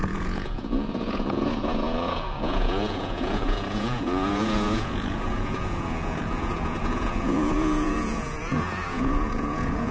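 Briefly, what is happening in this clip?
Motocross dirt bike engine heard from on board, revving up and dropping back again and again as the rider accelerates, shifts and brakes around the track.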